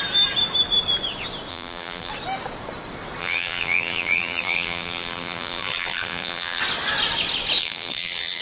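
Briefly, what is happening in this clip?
Songbirds singing and calling over a steady background hiss: assorted short whistles, chirps and trills.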